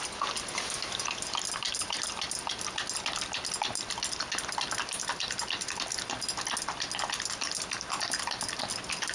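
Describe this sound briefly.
Shiba Inu wolfing down wet, rehydrated dog food from a stainless steel bowl: rapid wet lapping and smacking.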